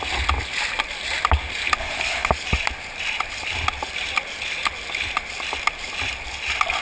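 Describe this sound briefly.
Double-bladed paddles dipping and splashing in moving river water beside an inflatable kayak, over a steady wash of water. Several sharp knocks come at irregular intervals.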